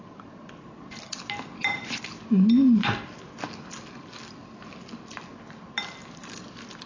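Wooden spoon and wooden chopsticks stirring and mixing a rice bowl in a ceramic bowl: scattered clicks and scrapes against the bowl, some ringing briefly, starting about a second in. A brief hummed voice sound about two and a half seconds in.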